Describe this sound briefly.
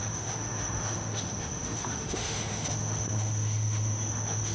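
A wolfdog and a pitbull puppy panting as they sniff and play, with scattered clicks and scuffs from their movement. A steady high-pitched tone and a low hum sit underneath.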